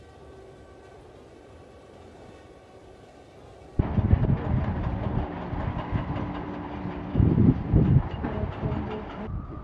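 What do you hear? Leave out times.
Construction-site ambience: a steady mechanical din with irregular low rumbling gusts, typical of wind buffeting the microphone.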